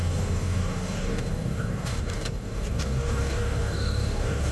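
14-wheeler truck driving on a broken road: a steady low engine and road rumble, with a few sharp rattles about two seconds in.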